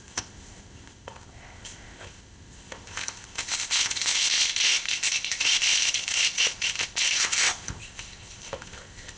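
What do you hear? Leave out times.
Velcro fasteners on a cardboard and craft-foam figure ripping apart in several long, rough pulls, with small clicks and rustles of the cardboard parts in between as the figure is folded into vehicle mode.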